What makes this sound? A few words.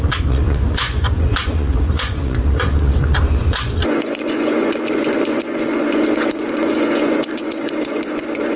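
knife chopping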